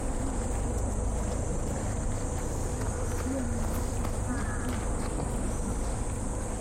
Yoyogikamizonochō, Shibuya-ku, Tōkyō-to, Япония - Meiji Shrine Gyoen
The road to the temple
Tōkyō-to, Japan, 28 July 2016